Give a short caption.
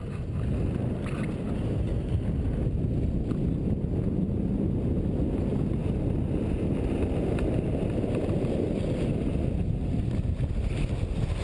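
Wind rushing over an action camera's microphone, with skis or a board sliding fast over packed snow during a downhill run.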